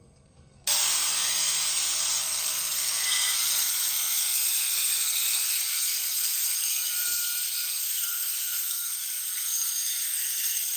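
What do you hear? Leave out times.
Electric angle grinder cutting into a broken ceramic floor tile to remove it for repair.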